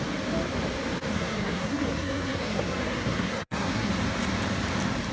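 Steady rushing noise with a low rumble, broken by a brief dropout about two-thirds of the way through.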